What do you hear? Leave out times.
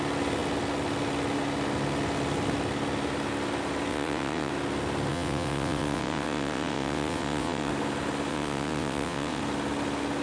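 Piper Cub's piston engine and propeller droning steadily in cruise flight, heard from inside the small cockpit along with the rush of air.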